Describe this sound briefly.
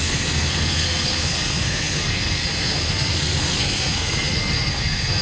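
Container cars of a CSX intermodal freight train rolling steadily past.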